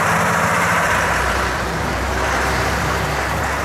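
Old cargo truck's engine running steadily while under way, heard from inside the cab: a low drone that firms up about a second in, with a haze of road noise over it.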